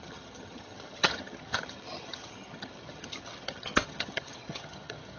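Footsteps and handling noise: a few sharp knocks and clicks, the loudest about a second in, then a run of lighter irregular ticks.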